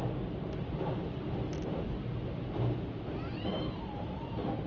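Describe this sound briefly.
Electric train running across a steel truss bridge, heard from inside the carriage: a loud, steady rumble of wheels on rails with faint clicks.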